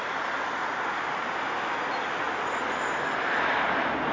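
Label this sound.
steam locomotive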